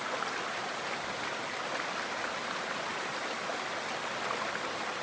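Stream and waterfall: a steady, even rush of water tumbling over rocks.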